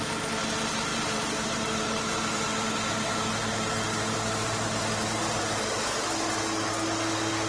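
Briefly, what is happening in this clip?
Engine of a 38-inch Cub Cadet riding lawn mower running steadily while mowing, a continuous engine hum with small wavers in pitch.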